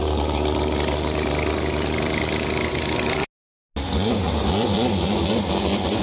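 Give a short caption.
Racing long-tail boat engines running at high revs as boats pass at speed. The engine pitch holds steady.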